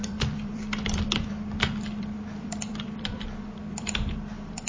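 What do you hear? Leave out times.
Computer keyboard typing.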